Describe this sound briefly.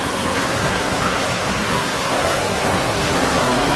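Surf washing onto a sandy beach: a steady, even roar of breaking waves, with a low rumble of wind on the microphone.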